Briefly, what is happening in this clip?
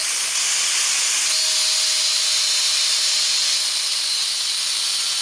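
Makita angle grinder grinding rust off the cast-iron body of an antique charcoal iron.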